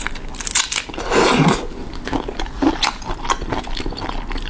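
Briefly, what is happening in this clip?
Close-miked shell of large shrimp cracking and tearing as it is peeled by hand, mixed with chewing.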